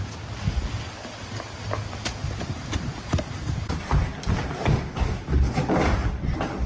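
Footsteps on wet pavement: a run of short steps, about one every half second.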